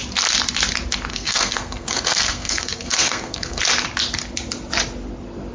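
Clear plastic packaging bag crinkling as it is handled, in irregular crackles that stop about a second before the end.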